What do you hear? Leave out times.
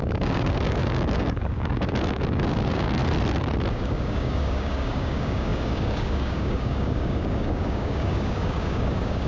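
Wind rushing over the microphone while a BMW R1200GS is ridden at road speed, its boxer-twin engine and tyre noise running steadily beneath the wind.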